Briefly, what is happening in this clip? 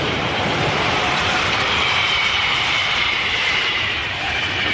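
Trains passing at speed on an electrified line, an empty car-carrier freight and a passenger train of coaches, with a steady rush and rattle of wheels on rail.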